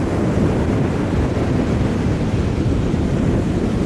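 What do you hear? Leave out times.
Wind buffeting the microphone over the steady wash of Baltic Sea surf breaking on the beach.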